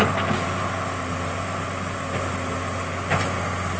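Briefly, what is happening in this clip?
Komatsu PC200-7 hydraulic excavator at work: its diesel engine runs at a steady low drone while the machine swings and spreads soil.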